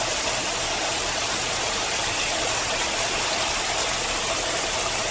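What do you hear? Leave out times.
Water running down a steep rock face in a thin sheet, a steady unbroken rush.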